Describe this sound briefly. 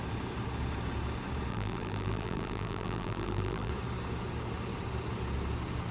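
Ford F750 crane truck's engine running steadily to power the IMT knuckle-boom crane's hydraulics as the boom is worked.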